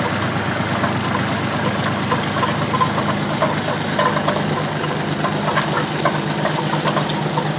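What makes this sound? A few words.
tractor engine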